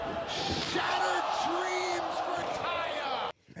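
Wrestling match audio: arena crowd noise with a voice over it and the slam of a body hitting the ring. It cuts off suddenly about three and a half seconds in.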